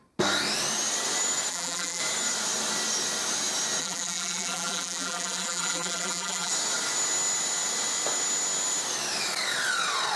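Homemade table saw switched on about half a second in, its motor spinning up within a second to a steady high-pitched whine while a board is crosscut on a crosscut sled, then switched off near the end and winding down with a falling pitch.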